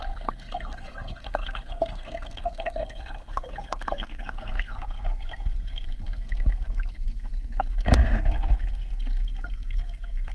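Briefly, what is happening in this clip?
Water gurgling and trickling as heard by a camera submerged in its housing, over a steady low rumble.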